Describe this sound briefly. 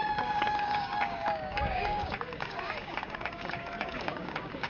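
Roadside spectators shouting and cheering as a stream of runners goes by, including a few long drawn-out calls. Under the voices are many quick footfalls of running shoes on asphalt.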